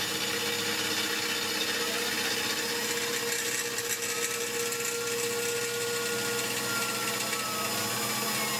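Tormach PCNC 1100 CNC mill with its spindle running steadily and compressed air hissing onto the end mill for cooling, as the cutter works along the spiral grease-groove path in a steel fork-link post. A faint tone slowly rises and falls through the middle.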